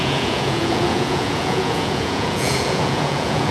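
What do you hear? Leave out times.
São Paulo Metro fleet P train pulling out of an elevated station.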